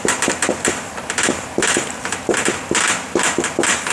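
Marker pen writing on a whiteboard: quick, irregular taps and short scratchy strokes, about four or five a second.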